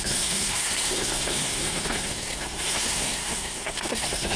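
Hot oil sizzling in a small pan, starting suddenly as seasoning is spooned in, then crackling as fresh spinach leaves are dropped in near the end.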